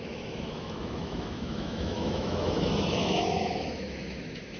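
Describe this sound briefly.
A road vehicle passing by.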